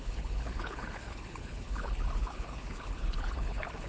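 Kayak paddle strokes: the blade dipping in and water splashing and dripping off it, about one stroke every second and a half, over a low rumble.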